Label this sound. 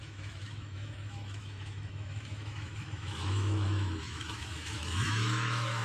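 boat engine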